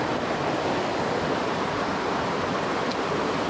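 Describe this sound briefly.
Creek water rushing steadily, an even, unbroken water noise.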